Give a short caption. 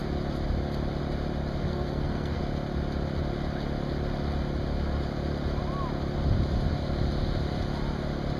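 An engine runs steadily at idle with a constant low hum.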